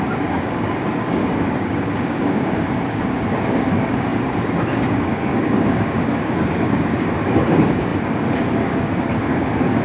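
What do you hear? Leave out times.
Running sound inside a JR 205 series electric multiple unit motor car at speed: a steady rumble of wheels on rail with a faint traction-motor whine, and a few light clicks.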